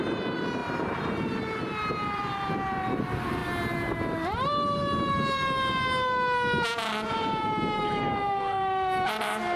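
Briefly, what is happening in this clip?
Fire engine's mechanical siren repeatedly winding up quickly and coasting down slowly in pitch.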